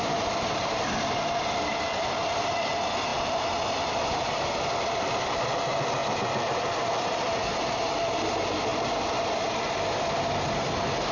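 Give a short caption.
Container freight train hauled by an EF210 electric locomotive running through a station without stopping.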